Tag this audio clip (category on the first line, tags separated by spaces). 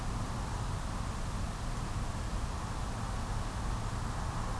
Soundscapes > Nature
alice-holt-forest meadow natural-soundscape nature phenological-recording raspberry-pi